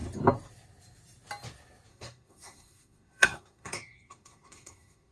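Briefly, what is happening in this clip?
Thin stainless steel sheet-metal plate and a steel rule clinking and rattling as they are handled at a bench vise.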